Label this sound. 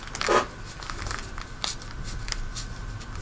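pencil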